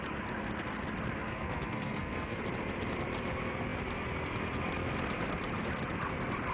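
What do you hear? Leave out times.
Go-kart's small engine running steadily under throttle through the laps, heard from the driver's seat, with tyre and rushing noise over it.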